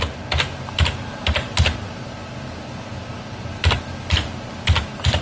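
Keys tapped one at a time on a computer keyboard while typing a web address: a run of taps, a pause of about two seconds, then four more taps about half a second apart.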